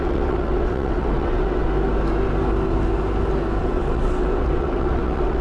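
Steady mechanical hum: a low drone with a few steady tones above it, unchanging throughout.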